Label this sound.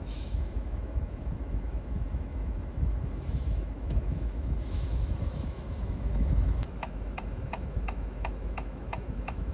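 turn signal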